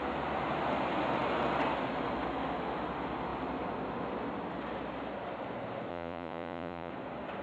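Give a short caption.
Five-axle Liebherr LTM 1220-5.2 all-terrain mobile crane driving past: its diesel engine rumble and tyre noise grow louder as it approaches.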